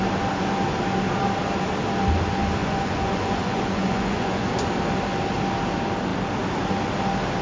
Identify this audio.
Soundscapes > Urban
Recording the moment of waiting the train when you had bought the train ticket we record the zone of the train tracks